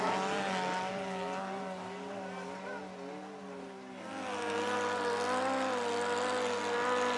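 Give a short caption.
Racing longtail boat engines running hard at high revs, their pitch wavering and gliding as the boats speed past.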